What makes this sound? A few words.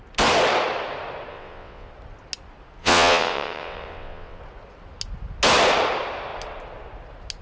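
pistol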